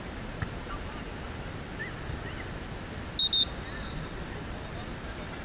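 Referee's whistle blown in two short, sharp blasts in quick succession about three seconds in, over a faint background of distant voices on an open field.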